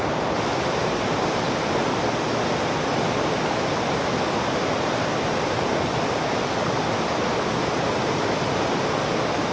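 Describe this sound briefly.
Forest stream rushing over rocks in a small rapid, a steady, even rush of water.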